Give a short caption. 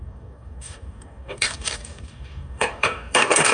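Metal hand tools clinking and clattering against metal.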